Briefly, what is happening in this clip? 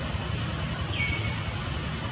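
Forest ambience.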